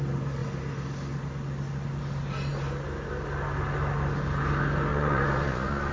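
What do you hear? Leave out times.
Police helicopter circling overhead.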